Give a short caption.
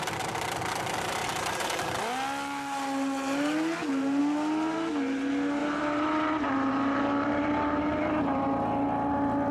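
Two drag-racing motorcycles at the starting line, engines held and brought up to launch revs.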